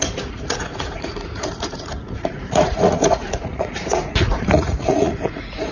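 Small plastic ink-pump parts and tubing being handled on a wooden table: scattered clicks, taps and rustles, the sharpest knock about two and a half seconds in.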